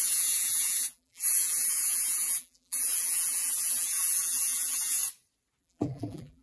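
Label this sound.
spray can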